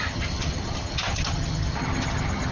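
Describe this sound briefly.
A large pot of water boiling hard, with scattered light clicks and taps of a metal spoon against a woven bamboo strainer, over a steady low rumble.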